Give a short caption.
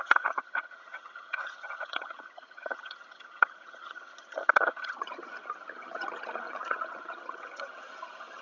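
Sea water sloshing, gurgling and splashing at the surface beside a boat, broken by many short sharp knocks and clicks at irregular moments.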